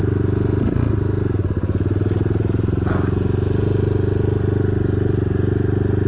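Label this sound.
motorcycle engine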